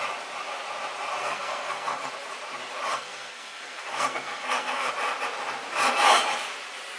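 Stanley Bailey No. 6 fore plane, fitted with a Pinnacle blade, shaving the end grain of a board in a run of strokes, the last and loudest about five and a half seconds in. The plane is set fine enough to cut end grain cleanly, the test of a sharp, well-adjusted blade.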